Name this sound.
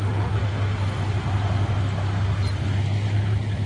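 boat engine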